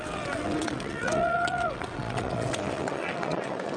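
Shouted calls from players on a soccer pitch, with one long held call about a second in, over open-air background noise and a few sharp knocks from kicks and footfalls.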